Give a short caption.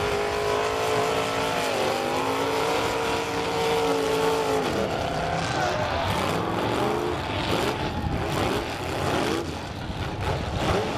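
Demolition derby cars' engines revving hard on a dirt track, their pitch climbing and falling again and again.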